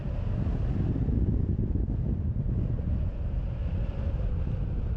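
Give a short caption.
Airflow rushing over a wing-mounted camera's microphone on a hang glider in flight: a steady, heavy low buffeting with a faint tone that slowly wavers in pitch.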